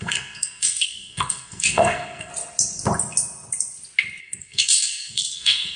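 Water drops dripping into a pool inside a cave: many irregular drips a second, some plinking with a clear pitch, each dying away briefly after it lands.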